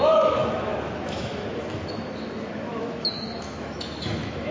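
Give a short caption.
Volleyball rally in an echoing gym.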